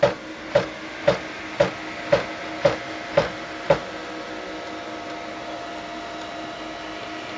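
Chauvet Intimidator Spot LED 250 moving-head light powering up and running its reset: eight sharp, evenly spaced clicks, about two a second, then a steady hum from its motors and fan as the head pans and tilts.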